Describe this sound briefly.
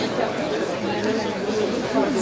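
Crowd chatter: many people talking at once, overlapping and indistinct, at a steady level.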